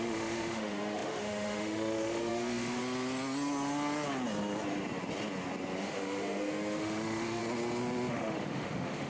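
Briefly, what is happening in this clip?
Yamaha DT200's single-cylinder two-stroke engine pulling through the gears under way.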